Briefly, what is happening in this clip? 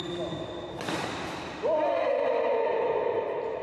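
Badminton rackets striking a shuttlecock in a rally.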